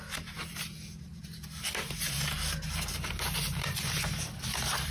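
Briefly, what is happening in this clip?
Paper and card pages of a handmade art journal being turned and handled.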